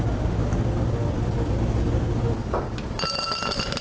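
Ice cubes poured from a scoop into a tall drinking glass near the end, clattering and clinking, with the glass ringing. Before that, a steady low background rumble.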